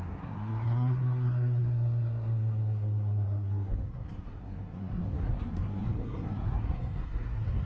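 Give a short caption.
A motor engine running with a low, steady hum.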